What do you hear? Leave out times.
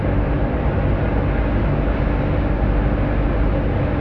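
Car ferry's engines droning steadily, with a few constant hum tones over an even rushing noise, heard from the open deck.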